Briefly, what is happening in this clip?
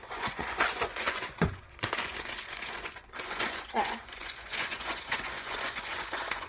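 Cardboard cake-mix box being torn open and its plastic inner bag of powdered mix pulled out and handled, crackling and crinkling throughout with sharp snaps.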